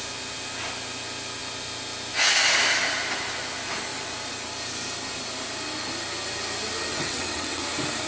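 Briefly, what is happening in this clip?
Seibu 2000 series electric train departing.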